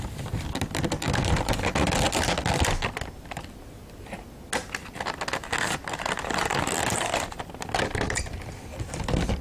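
Clear plastic blister packaging being handled and pried open by hand: crinkling and clicking plastic in several bursts.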